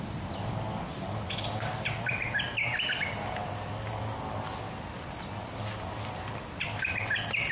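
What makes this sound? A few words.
bulbul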